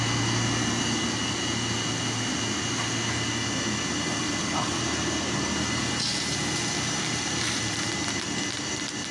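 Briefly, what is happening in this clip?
Forge air blower running steadily into a charcoal fire, a constant whirring hum, with fine crackling from the coals.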